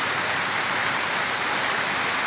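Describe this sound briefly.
Extremely heavy tropical monsoon rain pouring down, a steady rush of water.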